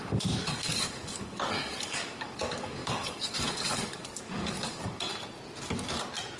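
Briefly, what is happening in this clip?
Knife scraping and cutting at gristle on a boiled longhorn bull skull, with the skull knocking and rubbing in the sink; irregular scrapes and knocks.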